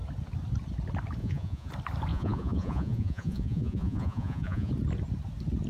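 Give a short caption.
Paddle strokes of a one-person inflatable kayak.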